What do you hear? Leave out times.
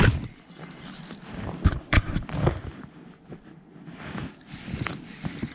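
Daiwa Exist spinning reel being cranked to retrieve line.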